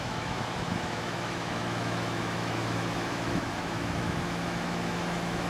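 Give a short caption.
SA102 diesel railbus pulling out and passing close by.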